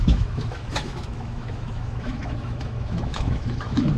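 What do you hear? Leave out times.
Wind buffeting the microphone over water lapping against a small boat, with scattered light knocks.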